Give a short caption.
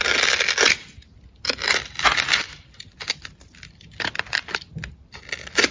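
Foam board being cut and scraped into shape, in irregular bursts of scraping strokes with short pauses between them.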